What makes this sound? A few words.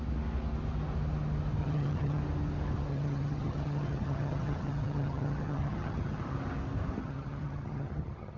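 engine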